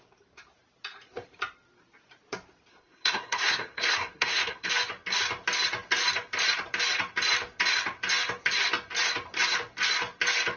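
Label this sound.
ratchet wrench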